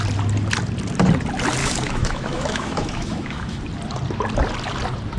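Canoe being paddled on a lake: paddle strokes in the water, with splashing and dripping and a few light knocks, and a brighter splash about one and a half seconds in.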